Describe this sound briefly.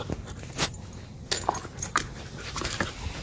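Alaskan husky mouthing and chewing a ball on tile.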